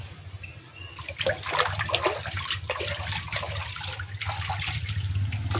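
Water splashing and sloshing in a shallow fish tank as a hand swishes through it, starting about a second in, over a steady low hum.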